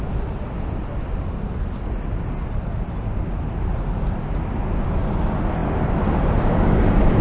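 Street traffic noise, steady, swelling near the end as a bus passes close by.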